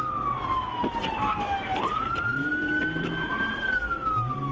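Police car siren wailing. Its pitch sinks steadily to a low point about two seconds in, jumps back up, climbs slowly and starts falling again near the end, over the patrol car's engine and road noise.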